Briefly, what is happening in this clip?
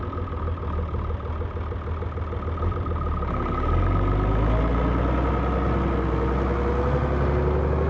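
Fiat 1500 tractor's diesel engine working hard pulling a four-furrow plough, growing steadily louder as it comes closer, its note rising and falling a little with the load.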